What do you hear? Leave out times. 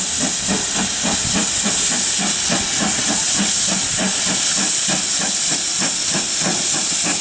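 Steam locomotive working a passenger train.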